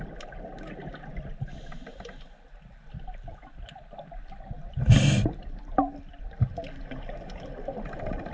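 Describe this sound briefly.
Scuba diver breathing through a regulator underwater.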